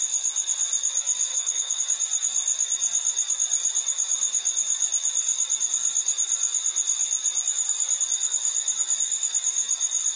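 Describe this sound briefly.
Crickets chirring.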